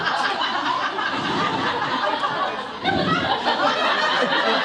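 Theatre audience laughing during a comedian's physical bit, steady and loud, swelling a little about three seconds in.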